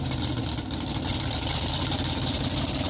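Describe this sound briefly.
Drag race car engines.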